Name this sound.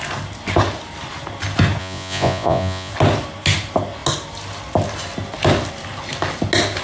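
utensil on bowl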